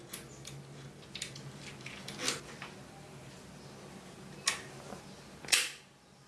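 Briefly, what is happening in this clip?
Scattered sharp clicks and ticks of hand work on a bicycle's front derailleur cable, over a low steady hum.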